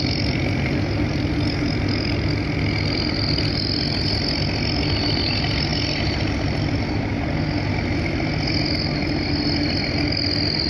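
Engines of a high-speed catamaran ferry running at low power as it begins to move off under its own power, a steady rough rumble.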